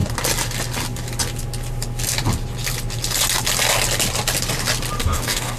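Foil trading-card pack wrappers (Panini Revolution basketball packs) being handled, crinkled and torn open by hand, in irregular rustles with a louder crackle about three and a half seconds in. A steady low hum runs underneath.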